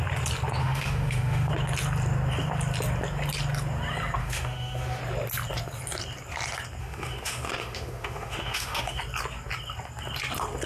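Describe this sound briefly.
Close-miked mouth sounds of people eating grilled barbecue by hand: chewing, biting and many sharp wet smacks and clicks.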